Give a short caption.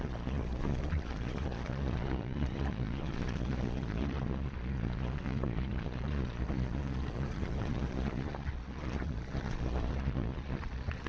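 Wind buffeting the microphone of a bike-mounted or rider-worn action camera on a mountain bike riding a gravel trail, heavy and steady. Through it come the crunch of tyres on loose stones and the bike rattling over bumps.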